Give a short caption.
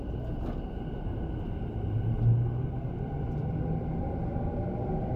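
Tokyu 5050-4000 series train's Hitachi IGBT VVVF inverter and traction motors accelerating.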